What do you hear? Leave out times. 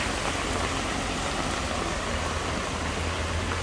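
Heavy rain falling and cars and vans driving slowly through deep floodwater, engines running low while their wheels churn through the water in a continuous rushing wash.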